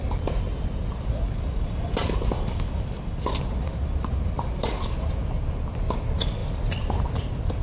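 Tennis ball struck by rackets and bouncing during a rally on a hard court: a string of sharp pops, the loudest about two and four and a half seconds in. A steady high-pitched whine runs underneath.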